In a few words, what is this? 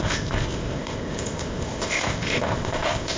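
shrink wrap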